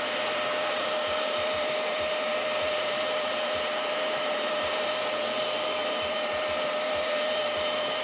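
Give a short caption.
Hoover CleanSlate carpet and upholstery extractor (wet vacuum) running steadily, a constant motor whine over the rush of its suction as it washes and sucks up water from fabric upholstery.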